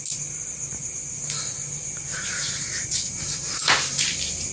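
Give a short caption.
A steady high-pitched trill of night insects, with a faint low hum beneath. Three sharp clicks or taps break in.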